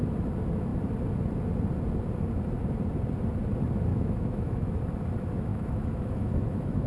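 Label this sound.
tyre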